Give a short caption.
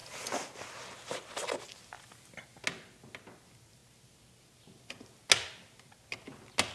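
Window tint film and its plastic liner being handled and pressed by hand against car door glass: scattered rustles, crinkles and soft knocks.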